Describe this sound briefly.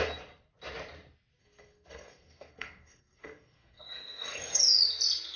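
Cordless drill driving a screw into a pine board.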